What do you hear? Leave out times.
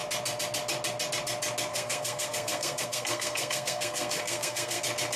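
Laguna wood lathe running with a bowl gouge cutting a wet red alder bowl blank: a rapid, even clatter from the cut over the lathe's steady hum.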